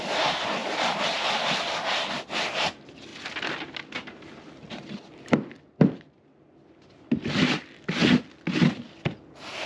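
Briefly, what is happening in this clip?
A bare hand rubbing and sweeping over a canvas coated in rough, crusted dry paint.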